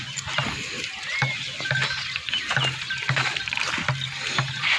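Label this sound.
footsteps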